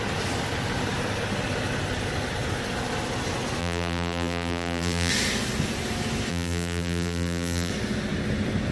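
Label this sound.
truck engine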